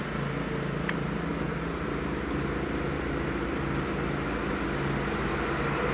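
A train approaching: a low, steady hum and rumble that grows louder over the last couple of seconds.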